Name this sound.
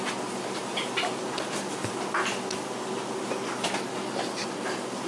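food placement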